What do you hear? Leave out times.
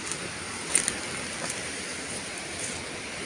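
Footsteps and rustling through dry grass, ferns and leaf litter, with a few crisp crackles.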